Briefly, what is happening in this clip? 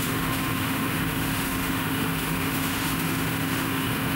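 Steady low hum with a few constant low tones under an even hiss.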